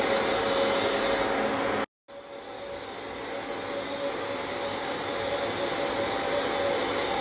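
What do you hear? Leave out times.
An upholstery dust-extraction machine runs steadily, its motor noise carrying a steady whine as air rushes through the hose and handheld nozzle working dust out of sofa fabric.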